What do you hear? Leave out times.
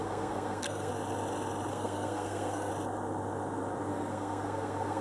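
Steady mechanical hum of aquarium equipment.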